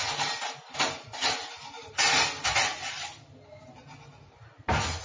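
Spoon stirring and scraping in a cooking pan of onions, in several separate bursts, the loudest and longest a little over two seconds in.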